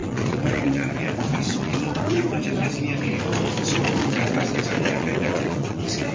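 Supermarket background noise: indistinct voices of other people over a steady low hum.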